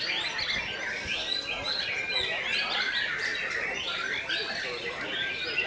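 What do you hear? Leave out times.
Several white-rumped shamas (murai batu) singing at once: a dense, unbroken tangle of overlapping whistles, trills and chattering phrases.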